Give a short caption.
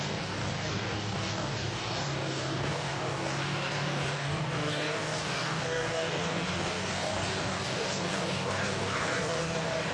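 Engines of several racing vans running hard as they lap an oval track, their pitch rising and falling as they rev and pass, mixed with crowd noise.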